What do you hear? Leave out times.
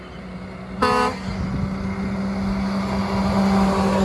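Cat semi truck with a tanker trailer approaching and passing.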